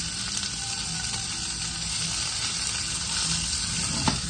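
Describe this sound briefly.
Seasoned snapper fillets frying in hot olive oil in a nonstick skillet, a steady sizzle.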